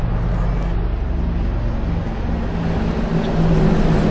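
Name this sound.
helicopter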